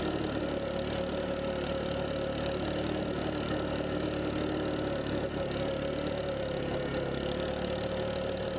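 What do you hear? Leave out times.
ATV engine running at a steady trail speed, close and loud, as a constant drone whose pitch rises and falls only slightly.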